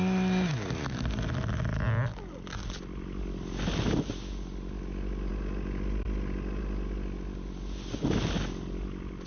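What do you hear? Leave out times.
Stihl MS 460 two-stroke chainsaw revving up and cutting, its engine pitch wavering up and down under load.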